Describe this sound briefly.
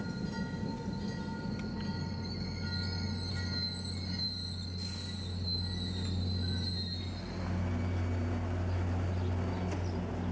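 MBTA commuter train at a station.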